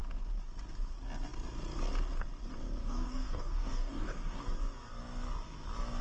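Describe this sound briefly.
Dirt bike engine revving up and down on a rocky trail climb, with wind buffeting the microphone and rocks and the bike clattering over rough ground.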